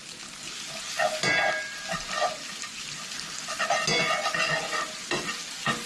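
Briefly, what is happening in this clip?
Chopped walnuts with honey and cinnamon sizzling gently in a cast-iron skillet, toasting over low heat. A metal spoon stirs and scrapes them around the pan.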